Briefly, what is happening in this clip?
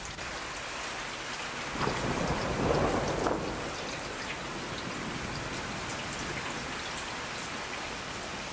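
Steady heavy rain falling.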